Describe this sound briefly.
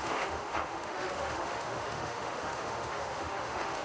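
Cab noise of a Bedford RLHZ Green Goddess fire engine driving slowly: its petrol straight-six engine runs steadily under a low rumble, with a few light knocks from the cab.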